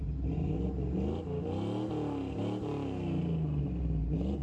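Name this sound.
car exhaust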